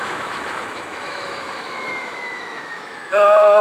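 Motorcycle riding noise: steady wind and road rush with faint engine tones slowly falling in pitch. A man's voice starts loudly near the end.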